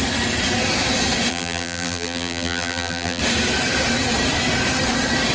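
Union Pacific freight train of tank cars rolling past, a steady rumble of steel wheels on rail with a faint, steady wheel squeal.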